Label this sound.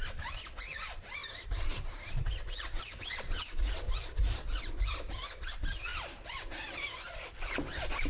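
tire brush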